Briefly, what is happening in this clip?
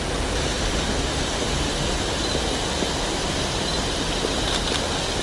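Steady wind rumble on the microphone.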